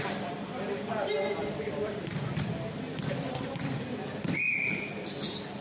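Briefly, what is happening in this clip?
Volleyball being bounced and struck on a sports-hall court, with players' indistinct voices and calls echoing in the hall. A few short high squeaks are heard along the way.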